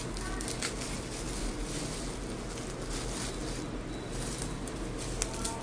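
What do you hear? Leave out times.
Bubble-wrap plastic pouch crinkling and rustling as it is handled and unwrapped, in scattered crackles over a low steady hum.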